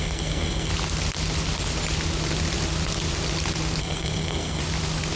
Nod-sur-Seine, France - Sad rain
Walking by the woods in a quite sad place, rain is falling slowly. On this morning, we are absolutely alone in the forests and the fields during hours.
31 July 2017